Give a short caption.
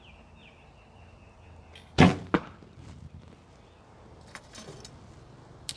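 A recurve bow shot: the sharp crack of the string released.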